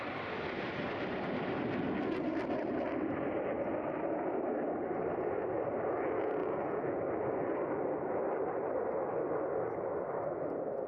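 Loud, steady jet engine noise of military jets flying past in an airshow display.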